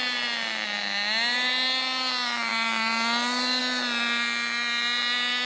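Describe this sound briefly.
Tiny two-stroke glow engine of an old Cox model car running at high revs with a high-pitched buzz, its pitch wavering slightly as the car drives.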